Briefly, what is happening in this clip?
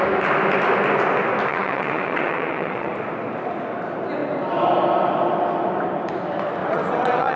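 Table tennis ball ticking off paddles and table in short rallies, over steady chatter and calls from people in the hall.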